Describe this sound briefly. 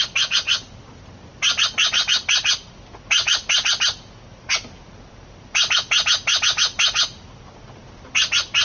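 Steller's jays calling.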